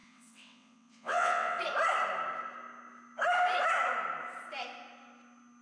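A dog giving two long calls about two seconds apart, each starting sharply and trailing off over a second or so.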